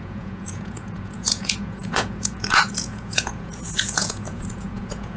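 Plastic wrap and card packaging being peeled off a trading-card box by hand: scattered crinkles and sharp clicks, with a short rustle about three and a half seconds in.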